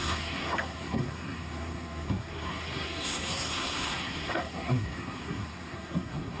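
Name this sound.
circular saw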